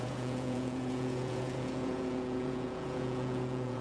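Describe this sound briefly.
Cub Cadet Ultima ZT1 zero-turn mower's engine running steadily under load with the deck blades engaged, cutting grass and mulching fallen leaves.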